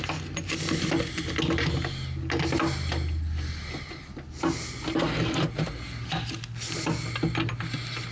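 Irregular clicks, taps and knocks of metal parts being handled and seated as a billet cassette gearbox is fitted into a motorcycle engine, over a steady low hum.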